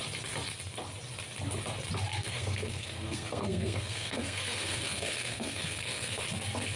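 Garlic and sliced onions sizzling in hot oil in a wok. The sizzle grows louder about halfway through as the onions land in the oil, and a wooden spatula stirs them near the end.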